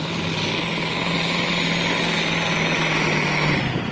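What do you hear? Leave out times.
Diesel pickup truck pulling a weight-transfer sled at full throttle, its engine running hard with a high turbo whistle that climbs and holds.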